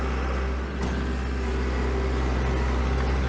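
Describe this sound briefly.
Kubota L4701 compact tractor's four-cylinder diesel engine running steadily while the tractor pushes snow.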